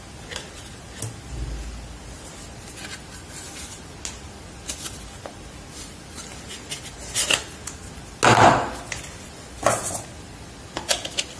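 Hard plastic parts of a 3-in-1 facial steam vaporiser being handled and fitted together: scattered light clicks and rubbing, with one louder plastic knock about eight and a half seconds in and a few sharper clicks near the end.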